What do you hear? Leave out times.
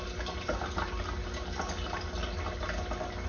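Water dripping and trickling over a steady low hum.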